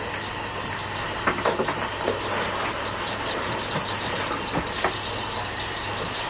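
Steady hissing noise, with a few light rustles and knocks as a quilt is spread over a bed.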